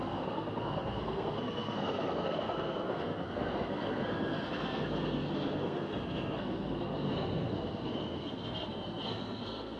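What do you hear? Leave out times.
AH-64 Apache attack helicopter flying past in steep manoeuvres: continuous rotor and twin-turboshaft noise, with a whine that glides up and down in pitch.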